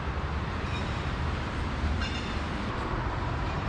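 Steady low rumble of road traffic, with a brief faint high-pitched tone about two seconds in.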